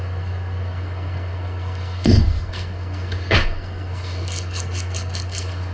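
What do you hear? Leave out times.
Small fishing-reel parts being cleaned by hand: runs of quick, light scratching strokes.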